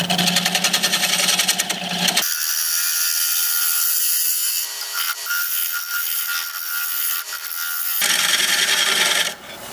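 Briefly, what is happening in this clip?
Wood lathe running with a turning tool shear-scraping the inside of a hard live oak bowl.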